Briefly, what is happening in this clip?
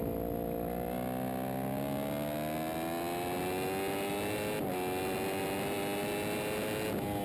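Sport bike's inline-four engine at track speed.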